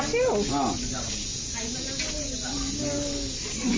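People talking close by in the first second, then fainter voices in the background over a steady high hiss.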